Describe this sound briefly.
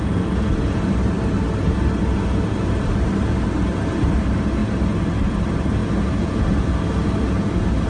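Helicopter in flight heard from inside the cabin: the engine and rotor make a steady low rumble, with faint steady whining tones above it.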